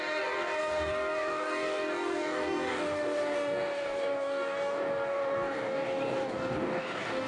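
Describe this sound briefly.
Steam locomotive whistle blowing.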